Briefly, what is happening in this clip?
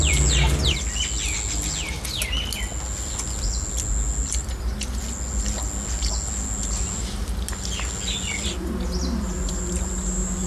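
Outdoor ambience.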